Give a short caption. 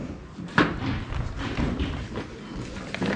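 Scattered knocks and clatters of objects being handled and moved about.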